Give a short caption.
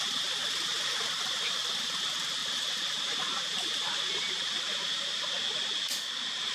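Steady outdoor ambience: an even hiss with a constant high-pitched drone.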